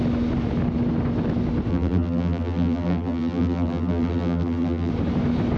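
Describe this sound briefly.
Benelli TRK 502X motorcycle cruising at a steady speed: wind rushing over the helmet microphone, with a steady, unchanging hum underneath.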